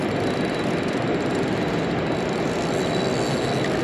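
Steady rushing of a river's current flowing over a gravel bed, even and unbroken.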